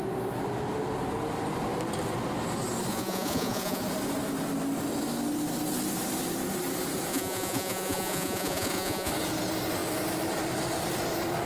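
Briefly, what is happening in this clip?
Keihan electric train accelerating away from the platform: its traction motors give a whine that rises steadily in pitch, several rising tones overlapping, over the rumble of wheels on rail.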